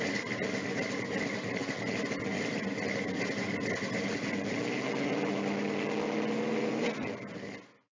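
A car engine running loudly, with a steady high whine above it, cutting off abruptly near the end.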